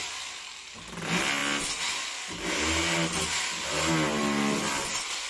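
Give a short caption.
Electric SDS demolition hammer with a chisel bit breaking up a brick wall: the motor runs in bursts, its pitch rising and falling as it is triggered and pushed into the brick, with a rapid hammering rattle underneath.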